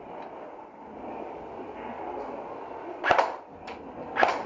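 Airsoft gunfire in a small indoor space: two sharp snaps about a second apart, then a few fainter clicks, over a steady low background noise.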